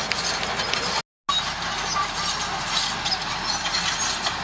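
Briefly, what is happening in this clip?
Komatsu D31A crawler bulldozer's diesel engine running steadily under load as it pushes rock fill, with scattered light clicks and knocks.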